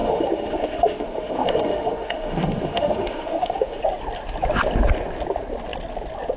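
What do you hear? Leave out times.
Underwater sound through a GoPro's waterproof housing: muffled moving water with scattered small clicks and crackles, and a few louder knocks.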